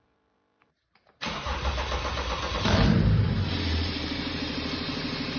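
BMW N57 3.0-litre straight-six diesel starting from cold for the first time after a bottom-end rebuild with new main bearings. It bursts into life about one and a half seconds in, runs louder briefly around three seconds, then settles into a steady idle.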